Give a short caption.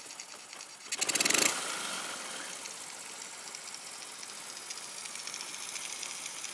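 Honda C70's small single-cylinder four-stroke engine idling roughly, a steady fast ticking run.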